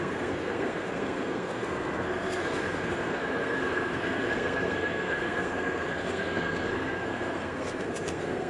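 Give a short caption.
Steady drone of ship machinery across the harbour.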